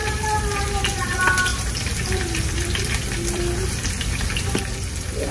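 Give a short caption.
Food frying in a pan: a steady sizzle with scattered small crackles.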